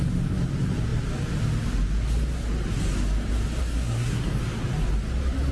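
Busy city street traffic: a steady low rumble of passing car engines and tyres.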